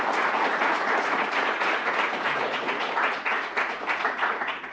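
Audience applauding with dense clapping that slowly tapers off toward the end.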